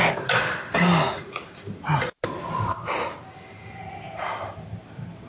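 A person breathing hard in sharp exhales and gasps, several in quick succession and then more spaced out, from exertion during a weight-training set. The sound cuts out for an instant about two seconds in.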